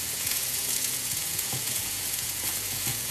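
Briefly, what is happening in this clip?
Caul-fat-wrapped meatballs (köfte), tomatoes and green peppers sizzling steadily on a hot griddle plate over a gas hob.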